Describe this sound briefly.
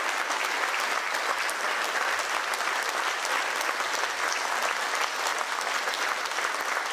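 A large audience applauding steadily: many hands clapping at once in a dense, even patter.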